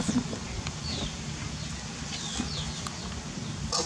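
Birds chirping faintly in short, high notes that fall in pitch, over a low steady hum. A single sharp tap about four seconds in is the loudest sound.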